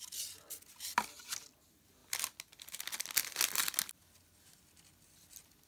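Close handling noise as craft pieces are moved about on paper flyers: a sharp click about a second in, then crinkly paper rustling from about two to four seconds in.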